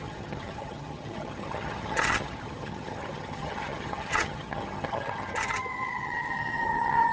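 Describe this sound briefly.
Rushing splashes on the water with a few short sharp slaps, from mallard drakes fighting.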